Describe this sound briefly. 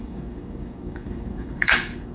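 EarFun Air Pro 3 plastic charging case being handled, giving a few sharp clicks as its magnetic lid and earbuds snap into place.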